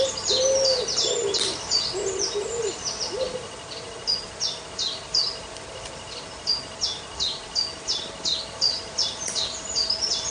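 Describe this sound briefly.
Woodland birdsong.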